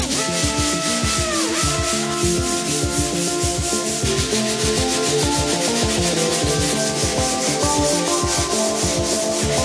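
Hand sanding: sandpaper on a sanding block rubbed back and forth over a primed fibreglass car body panel in quick, even strokes.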